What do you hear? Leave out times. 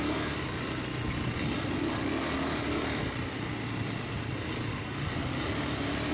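Quad bike (ATV) engines running and revving through mud, the pitch rising and falling as the riders speed up and slow down.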